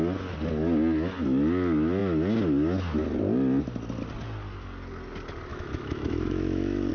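KTM enduro dirt bike's engine revving hard in rapid up-and-down surges on a steep hill climb, then dropping to a quieter, low steady running about three and a half seconds in as the bike comes to a stop on the slope.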